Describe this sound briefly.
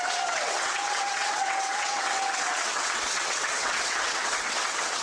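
Audience applauding steadily.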